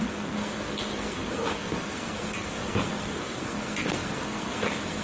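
Eating by hand: scattered soft wet clicks and smacks from chewing and fingers working rice, roughly one or two a second, the loudest about two and a half seconds in, over a steady faint hum.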